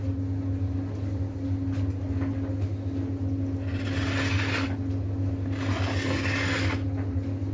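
A ceramic plate scraped and slid across a glass-ceramic hob twice, each scrape about a second long, over a steady low hum.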